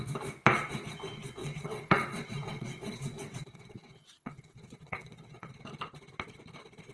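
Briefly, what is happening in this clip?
Stubby stone pestle (ulekan) grinding coriander seeds and salt on a flat stone mortar (cobek): a gritty rubbing and crunching.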